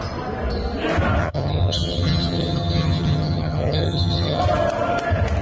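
Basketball game sound in a gym: a ball bouncing on the hardwood court among players' indistinct shouts, echoing in the hall. There is a brief dropout about one and a half seconds in.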